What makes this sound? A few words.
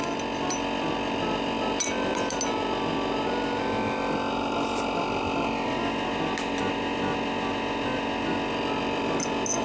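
utensil clinks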